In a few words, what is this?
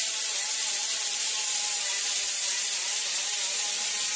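power tool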